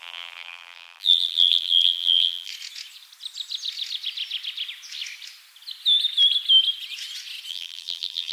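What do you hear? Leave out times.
Birds chirping and singing, many overlapping short calls.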